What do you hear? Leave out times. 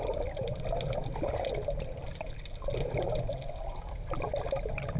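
Swimming strokes in open sea: water sloshing and splashing.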